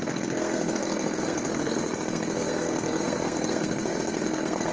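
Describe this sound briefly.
Vintage Stihl 07 two-stroke chainsaw, just started on choke, running steadily and revved up and down in three spells.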